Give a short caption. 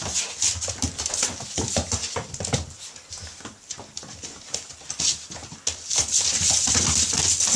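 A litter of six-week-old puppies playing rough together, with small growls and whines over the scrabble and click of claws on tile and rustling newspaper. The noise comes in busy spells with brief lulls.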